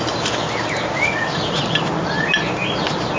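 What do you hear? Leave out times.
Small birds chirping in short calls over a faint, steady outdoor hum, with a few light clicks of parts being handled on the engine.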